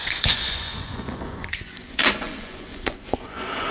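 Scattered sharp clicks and knocks, several close together in the first half second and a few more spaced out after, over a faint hiss.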